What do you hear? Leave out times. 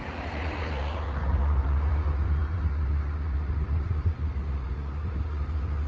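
Intermodal freight train passing, hauled by a Siemens Vectron electric locomotive.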